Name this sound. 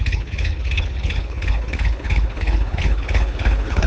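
tractor engine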